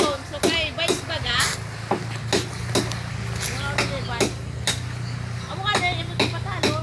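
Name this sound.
clicks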